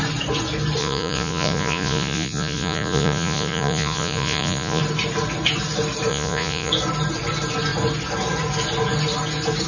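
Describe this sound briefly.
Water running steadily from a tap.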